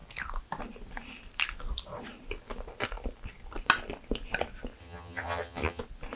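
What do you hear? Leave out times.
A person biting and chewing crepe cake with fresh cream, many short sharp clicks and smacks in quick succession.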